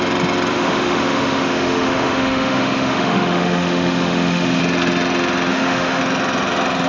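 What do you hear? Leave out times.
Gasoline walk-behind rotary lawn mower engine running steadily as the mower is pushed across the grass.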